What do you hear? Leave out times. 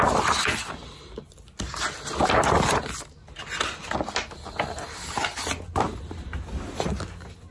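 Pages of a hardcover picture book being turned and handled.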